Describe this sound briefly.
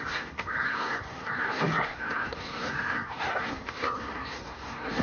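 Used car steering rack creaking and squeaking in short repeated rasps as its pinion is turned back and forth by hand with a tool, moving the tie rods, with a few dull knocks.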